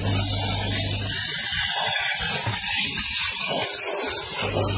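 Steam jetting from a steam car-wash machine's spray gun, a loud steady hiss. Under it runs a low hum that stops after about a second and comes back near the end.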